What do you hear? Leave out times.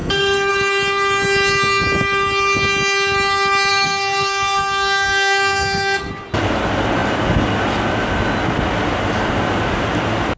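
A steady outdoor rushing noise.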